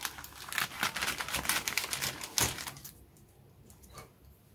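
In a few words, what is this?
plastic bag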